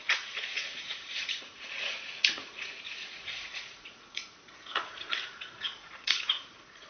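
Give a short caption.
Close-miked eating of gravy-dipped KFC fried chicken: biting into the coated chicken and chewing it with the mouth open, a stream of irregular sharp crackles and wet mouth clicks.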